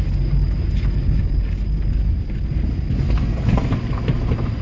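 Car rolling slowly over a gravel road, heard from inside the cabin: a steady low rumble of engine and tyres.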